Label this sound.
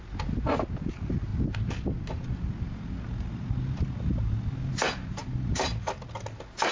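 hand tools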